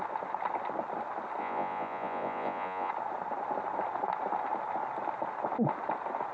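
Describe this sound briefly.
Underwater crackling and hiss, broken by a spearfisher's throat calls made to attract fish.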